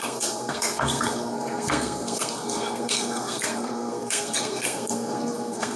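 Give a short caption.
Close-up eating sounds of people chewing fried chicken with their fingers and mouths: scattered wet smacks and clicks.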